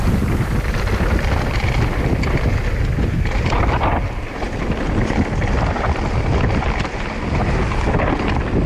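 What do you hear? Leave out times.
Wind buffeting the microphone of a mountain bike descending a bike-park trail, with a steady rumble and scattered knocks and rattles from riding over rough ground.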